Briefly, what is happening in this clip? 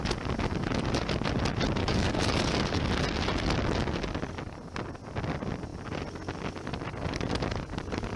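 BMW motorcycle engine pulling away from low speed, its pitch climbing in steps as it shifts up through the gears.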